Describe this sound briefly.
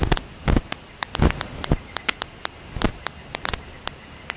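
Irregular sharp clicks and crackles. A few come early.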